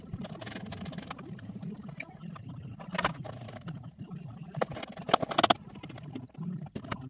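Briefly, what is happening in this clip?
Irregular clicks, knocks and clatter from hands working plastic dash trim and wiring under a van's dashboard, over a steady low hum.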